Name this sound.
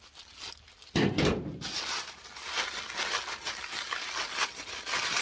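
tissue paper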